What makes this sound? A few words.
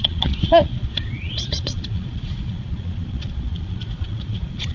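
birds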